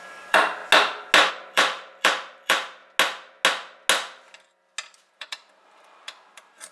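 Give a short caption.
Hammer blows on metal: three loud ringing strikes.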